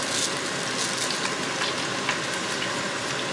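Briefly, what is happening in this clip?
Garlic frying in olive oil in a pan, sizzling as a steady hiss with a few faint crackles.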